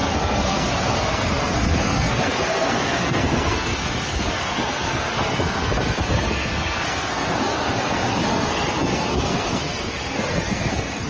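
Wind buffeting the microphone: gusty, irregular low rumbles over a steady rushing noise.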